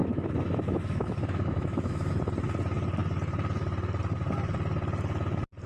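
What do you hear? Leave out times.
A small fishing boat's engine running steadily under way, with wind and water rushing past the hull.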